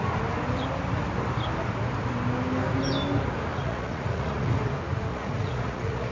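Bees buzzing around a bee-hotel nest block, a steady low hum, with a few faint bird chirps in the background.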